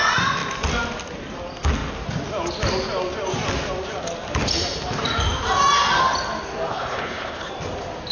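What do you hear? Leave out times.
A basketball bouncing repeatedly on a hardwood gym floor during play, with players' voices calling out over it.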